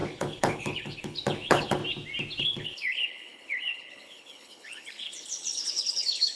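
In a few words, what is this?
hammer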